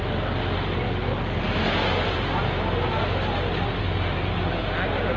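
Truck-mounted concrete boom pump's diesel engine running steadily, a low even hum under general street noise.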